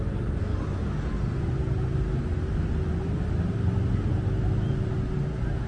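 A steady engine drone holding one pitch, wavering slightly about halfway through, over a continuous low rumble.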